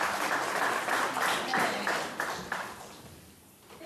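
A small congregation applauding in a church hall, the claps falling into a loose rhythm of about three a second and dying away about three seconds in.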